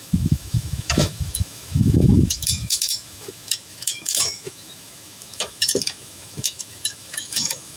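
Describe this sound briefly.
Wire cutters snipping and clicking as headlight wires are cut down and their insulation stripped back to bare wire. Scattered sharp clicks come with pauses between them, along with a few duller handling knocks.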